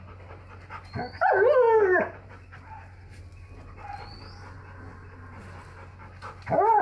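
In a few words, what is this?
dog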